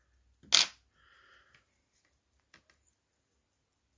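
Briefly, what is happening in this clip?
Scattered handling noises of sewing-machine parts: a few sharp clicks and taps from the metal bobbin case, bobbin and plastic machine parts being set down and fitted.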